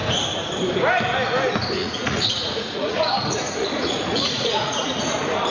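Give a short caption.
A basketball bouncing on a hardwood gym floor during play, with sharp knocks throughout, over a steady hubbub of voices from players and spectators in a large, echoing gymnasium.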